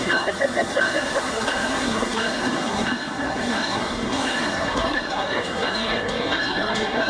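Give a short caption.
Amtrak's Siemens ACS-64 electric locomotive and its stainless-steel passenger car rolling slowly past at close range, a steady rumble of the moving train with a thin, steady high-pitched squeal over it, and crowd chatter around.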